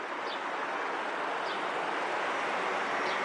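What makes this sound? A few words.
traffic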